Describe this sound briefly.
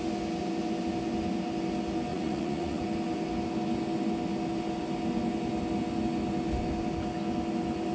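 Steady machine hum with a low, unchanging drone.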